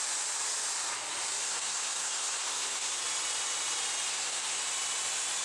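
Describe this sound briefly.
Corded electric drill spinning a wire wheel brush against the steel body of a woodstove, scouring off rust and old paint.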